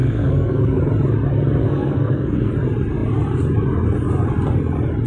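Steady low rumble of road traffic, with faint brief hisses about three and a half seconds in and near the end.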